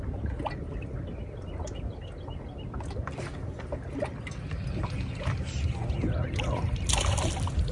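Water lapping and trickling against a fishing boat's hull, with scattered light clicks and knocks, and a short splash about seven seconds in as a small hooked crappie is swung out of the water.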